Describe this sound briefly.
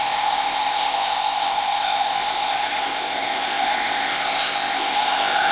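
Powerhouse cut-off machine's 355 mm abrasive wheel grinding through steel tubing, throwing sparks: a steady motor whine over a loud grinding hiss.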